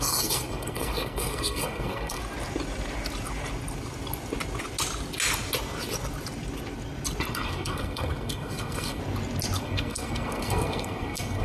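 Close-miked chewing and wet mouth noises of someone eating spicy noodles and chewy octopus, with scattered small clicks. Two sharp clicks, the loudest sounds, come about four and a half seconds in.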